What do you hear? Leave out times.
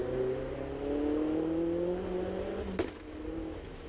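Mazdaspeed 3's turbocharged 2.3-litre four-cylinder with a cattless downpipe and HKS cat-back exhaust, heard from inside the cabin, pulling up through the revs and dropping pitch at each gear change, several times, with steady road noise underneath.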